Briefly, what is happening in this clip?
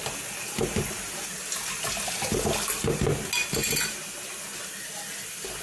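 Frozen orange juice concentrate slid out of its can into a plastic pitcher.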